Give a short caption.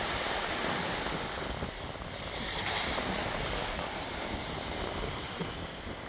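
Sea waves breaking and washing over a rocky shore.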